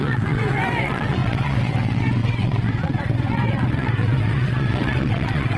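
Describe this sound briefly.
Motorcycle engines running steadily as riders pass, with people's voices talking over them.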